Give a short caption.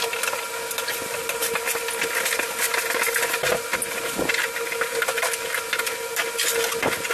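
Plastic wrapping and bubble wrap crinkling and crackling in irregular bursts as a large parcel is unwrapped by hand, with cardboard box flaps being handled.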